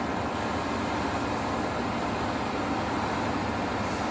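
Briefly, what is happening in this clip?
Putzmeister truck-mounted concrete boom pump running while its hydraulic boom is folded down: a loud, steady mechanical noise that holds unchanged throughout.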